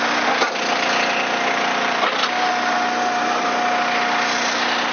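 Eastonmade 12-22 commercial log splitter running steadily while its box wedge forces through a round of northern red oak, the wood cracking sharply about half a second in and again a little after two seconds. A steady whine joins the engine sound about two and a half seconds in.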